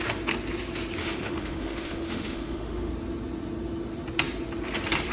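Sheets of paper and carbon paper being handled and laid flat on the metal bed of an ultrasonic welder, with soft rustles and a few light taps and clicks, over a steady low hum.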